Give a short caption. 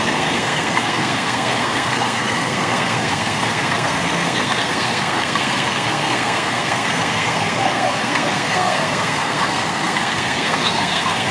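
Steady rush of running water.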